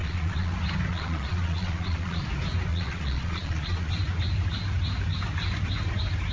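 High-pitched chirping that repeats evenly, about four chirps a second, over a steady low rumble.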